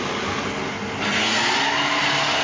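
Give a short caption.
Diesel drag-racing vehicles running hard down a drag strip.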